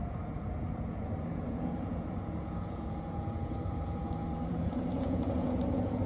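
Distant diesel locomotives of an approaching freight train running, a steady low engine drone that grows a little louder near the end.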